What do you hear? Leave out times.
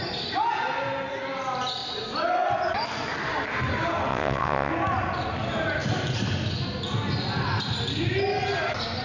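Live sound of a basketball game in a gym: a basketball bouncing on the hardwood court as it is dribbled, with players' voices calling out, all echoing in the large hall.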